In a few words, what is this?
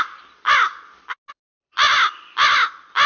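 crow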